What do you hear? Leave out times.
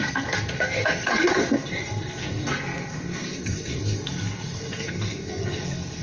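Breaded pork cutlets deep-frying in oil with a steady sizzle.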